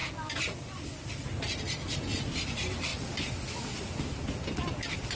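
Metal cooking utensils clinking and scraping in repeated short strokes, over indistinct voices and a low steady rumble.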